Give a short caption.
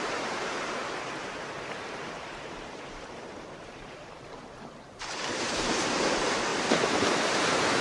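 Sea waves washing and breaking, swelling and fading in long surges.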